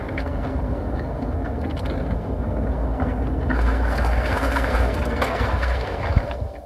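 Low wind rumble on the microphone with small splashes and ticks of water as eider ducks swim and dive. A louder rush of noise builds about three and a half seconds in and falls away abruptly near the end.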